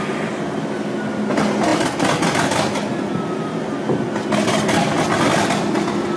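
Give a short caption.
Class 37 diesel-electric locomotive's engine running just after a cold start, putting out heavy exhaust smoke.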